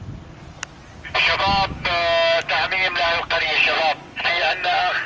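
A person's voice talking loudly from about a second in, the words not made out, after a single sharp click.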